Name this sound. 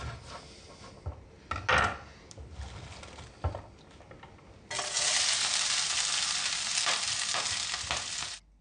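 cooking pan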